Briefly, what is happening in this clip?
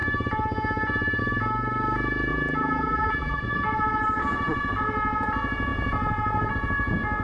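Honda CRF250M single-cylinder supermoto engine running at low speed in traffic.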